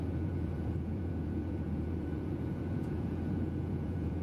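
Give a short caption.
Steady cabin noise inside a jet airliner in flight: the low rumble of the engines and airflow, with a faint steady high whine.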